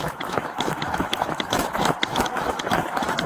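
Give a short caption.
Officer running on foot, heard through a body-worn camera microphone: continuous rustling and thudding footfalls with clothing brushing the mic.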